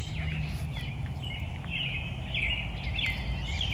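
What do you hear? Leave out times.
Songbirds chirping and singing in many short, repeated notes.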